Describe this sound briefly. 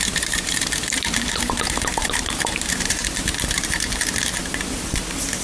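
Long fingernails tapping and scratching on an aluminium Monster Energy drink can held right against a foam-covered microphone: a running stream of close clicks and scrapes.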